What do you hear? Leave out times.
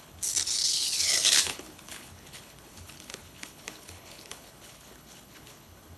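Plastic wrapping torn and pulled off a cardboard parcel.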